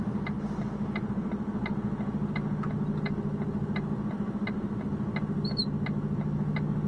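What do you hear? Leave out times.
Semi-truck diesel engine idling steadily, heard from the cab.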